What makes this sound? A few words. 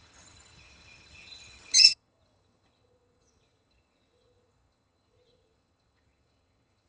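parakeet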